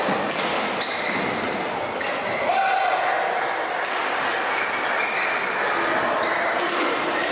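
Badminton rally in a large hall: a few sharp racket hits on the shuttlecock and short squeaks of shoes on the court mat, over the steady noise of the hall.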